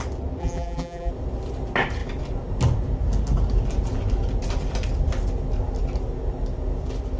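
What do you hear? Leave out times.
Scattered sharp clicks and knocks of small hard objects being handled and set down on a desk, over a low steady hum.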